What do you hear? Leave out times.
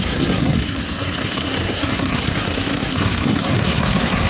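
Radial engine of a vintage biplane idling as it taxis, the propeller turning slowly.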